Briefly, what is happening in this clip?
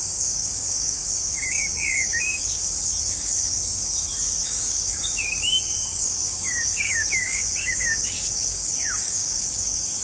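Steady high insect chorus, like crickets, pulsing rapidly.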